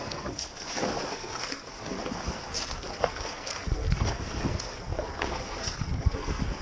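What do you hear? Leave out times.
Kayak paddle strokes splashing and dripping in river water, with water washing along the hull.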